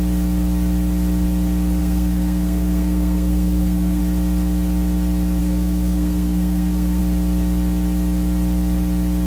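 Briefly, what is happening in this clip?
A steady electrical hum, a low buzzing tone with its overtones, over faint hiss. It is the empty soundtrack of a silent film transfer, with no sound from the scene.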